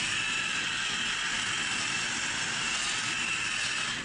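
Grinder grinding Himalayan salt over the rice: a steady grinding noise that stops abruptly about four seconds in.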